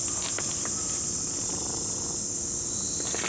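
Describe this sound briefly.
Steady high-pitched drone of insects calling.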